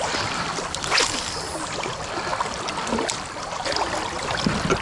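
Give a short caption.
Steady wash of shallow river water with wind on the microphone, broken by a few short ticks and a brief swish as a spinning rod is cast and its reel worked.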